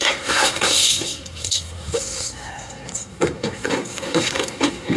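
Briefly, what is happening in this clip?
Hand pressing and patting down loose, crumbly potting soil in a cement pot, firming it to close air gaps around the roots.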